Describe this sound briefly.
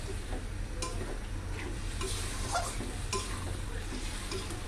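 Mutton and masala sizzling in a metal kadai as spice-mixed water is poured in.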